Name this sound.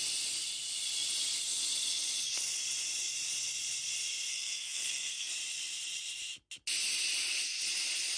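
hiss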